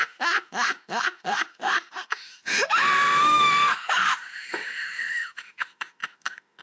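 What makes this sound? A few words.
laughter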